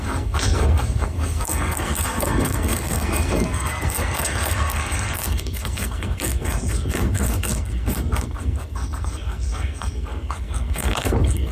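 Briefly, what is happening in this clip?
Two baby rabbits munching cabbage leaves: faint, fast crunching and tearing, a dense run of tiny chewing clicks with now and then a louder snap.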